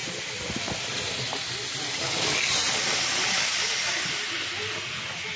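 Model train running on the layout's track: a steady hiss that swells as it passes close, about two and a half seconds in, then eases off.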